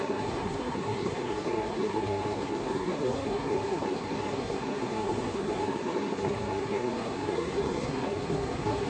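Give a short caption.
Front-loading washing machine taking in water.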